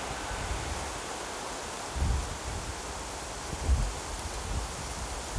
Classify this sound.
Soundscapes > Nature